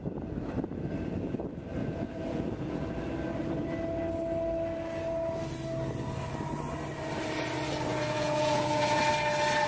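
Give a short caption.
Freight train passing close by: container well cars clattering over the rails.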